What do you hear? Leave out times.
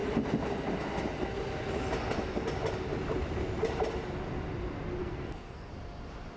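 Electric commuter train running past at close range, its wheels clattering over the rails, with a motor whine that slowly falls in pitch.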